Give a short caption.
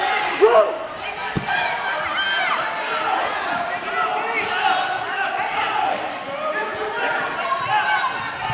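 Many spectators shouting encouragement at once in a gym hall, voices overlapping and echoing, with a few sharp thumps among them.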